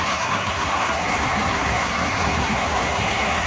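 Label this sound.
model train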